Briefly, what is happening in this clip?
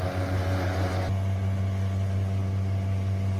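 Valmet tractor's diesel engine running steadily under load, driving a PTO forage chopper that is grinding dry corn stalks into feed.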